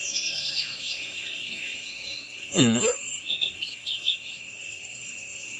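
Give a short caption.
Birds chirping over a steady high-pitched trill.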